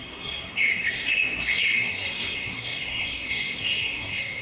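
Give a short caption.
Birds chirping and calling.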